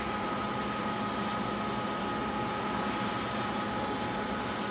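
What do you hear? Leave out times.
Octagonal drum honeycomb paper machine running: a loud, steady mechanical drone with a few steady whining tones.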